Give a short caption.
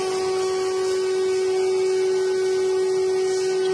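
The spindle of a 5-axis CNC wood carving machine running with a steady high-pitched whine while its small carving bit cuts a wooden leg turned on the rotary axis.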